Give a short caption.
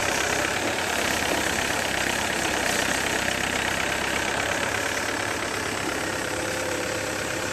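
Yanmar B7 hydraulic excavator's diesel engine running steadily as the arm and bucket dig and clear brush.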